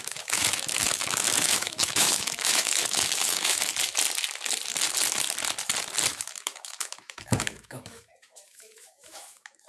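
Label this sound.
chip bag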